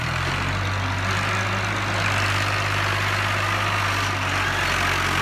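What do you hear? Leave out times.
New Holland Al-Ghazi tractor's diesel engine working hard under load, pulling a trolley full of sand up a steep slope.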